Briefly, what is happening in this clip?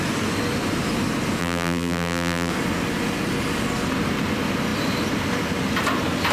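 Volvo EC450 hydraulic excavator's diesel engine running steadily under load as it digs and swings, with a steady whine over the rumble.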